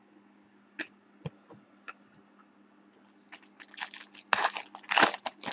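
Foil wrapper of a Panini Select basketball card pack being torn open and crinkled by hand: a dense crackling stretch of about two seconds starting around three and a half seconds in, after a few light clicks.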